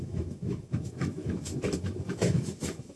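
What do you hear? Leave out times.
Kick scooter's wheels rolling across the floor.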